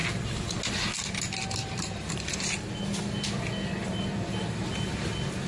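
A steady low mechanical hum, over which a rubber stamp is handled and pressed onto a paper stamp sheet with several short clicks and knocks. A faint, repeated high beep comes and goes in the middle.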